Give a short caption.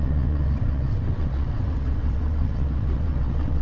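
A small fishing boat's engine running steadily, a loud low rumble heard from the open deck, with a few brief sharp knocks or clicks over it.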